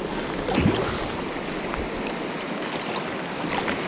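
Steady rush of river water flowing past the bank, with wind on the microphone. A single short thump about a second in.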